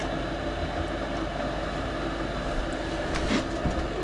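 Gas furnace's fan motor running with a steady mechanical hum, and a brief clatter about three and a half seconds in.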